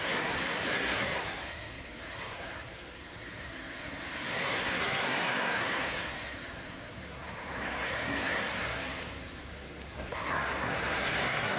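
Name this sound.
sea waves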